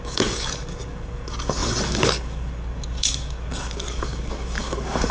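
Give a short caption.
Opening a cardboard shipping box: a box cutter slitting the packing tape, with a few sharp clicks.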